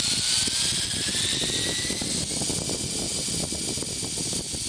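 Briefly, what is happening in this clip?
Electric RC helicopter motor spinning up with a rising whine, rotor blades chopping as it lifts off.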